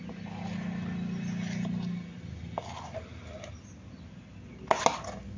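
Thick gram-flour dhokla batter being poured from a steel bowl into a greased steel tray, faintly, with a few sharp metal clicks and knocks of the bowl against the tray about four and a half seconds in.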